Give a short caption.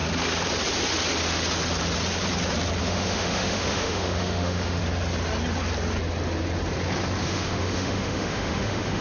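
Sherp all-terrain vehicle's diesel engine running, its pitch rising and falling with the revs, over a steady rushing noise.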